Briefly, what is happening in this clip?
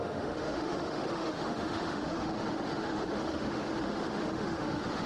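Go-kart engine running hard, heard from the driver's seat, its pitch rising and falling as the kart speeds up and slows through the corners.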